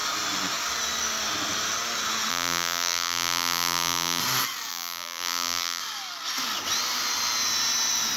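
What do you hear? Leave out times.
Milwaukee M18 Fuel cordless chainsaw running with a high electric whine, cutting wood, its pitch dipping several times under load.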